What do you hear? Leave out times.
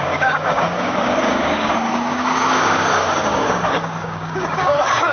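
A car driving past on the street.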